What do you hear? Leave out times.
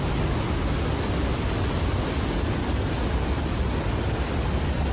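The Rhine Falls, a large river waterfall, heard close up: a loud, steady rush of falling, crashing water.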